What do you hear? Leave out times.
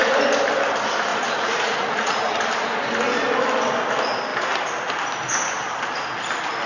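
Table tennis balls being hit at several tables at once: a steady, irregular scatter of light clicks of the ball off paddles and tabletops, some with a short high ring, in a large hall.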